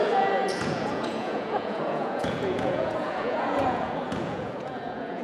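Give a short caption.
Basketball game in a gym: a basketball bouncing on a hardwood court amid overlapping voices of players and spectators calling out, echoing in the large hall.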